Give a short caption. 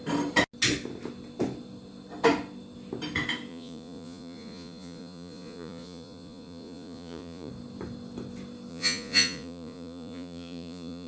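A few clinks of dishes and utensils over a faint steady hum.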